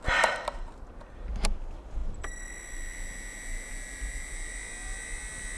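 After a few clicks, a steady high-pitched whine starts abruptly about two and a half seconds in and holds: a model jet turbine's electric starter spinning the engine during the preheat stage of its start-up sequence.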